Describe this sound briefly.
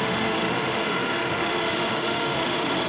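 Colchester Student geared-head lathe running steadily, its gearbox giving a constant whine of several tones, while a high-speed-steel tool takes a turning cut along a spinning metal bar.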